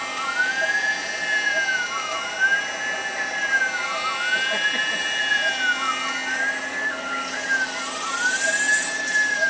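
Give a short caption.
6040 CNC router milling ABS plastic with a single-flute carbide end mill on a circular contour.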